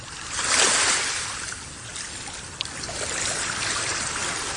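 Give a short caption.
Shallow water trickling and sloshing, with several louder swells of water noise and a few small clicks.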